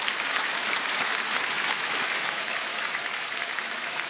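Arena crowd applauding at the end of a badminton rally: many hands clapping together, easing off slightly toward the end.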